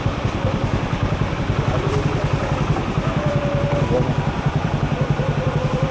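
A small engine idling with a fast, even putter.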